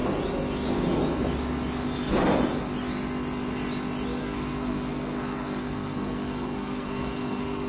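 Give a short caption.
Bolaar 1390 laser cutting and engraving machine running.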